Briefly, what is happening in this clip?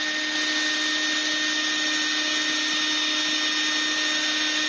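CNC router spindle running with a steady whine and an even rushing hiss while it carves lettering into a wooden bowl.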